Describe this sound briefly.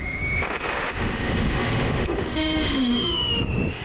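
Onboard audio from an electric foam RC plane in flight: the whine of its brushless motor and propeller, drifting in pitch with the throttle, over wind noise on the microphone. The sound breaks off and changes abruptly several times.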